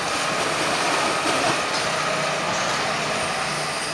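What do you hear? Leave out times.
Heavy diesel machinery running steadily: a Hitachi Zaxis 210 excavator working beside a New Holland T7.245 tractor and slurry spreader, with a steady whine over the engine noise.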